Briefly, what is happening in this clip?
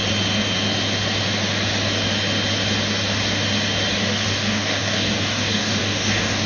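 Twin-engine jet airliner's turbofan engines running steadily at taxi power, close by, with a steady high whine over a low hum.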